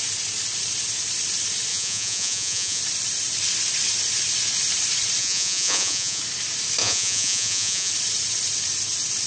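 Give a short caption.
Marinated pork collar slices frying in oil in a frying pan, a steady sizzle.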